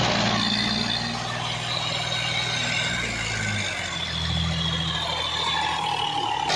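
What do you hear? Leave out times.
Diesel farm tractor engine working hard under load, its pitch rising and falling as it is revved while dragging a trolley-load of cotton sticks off onto the ground. The sound jumps abruptly at several edits.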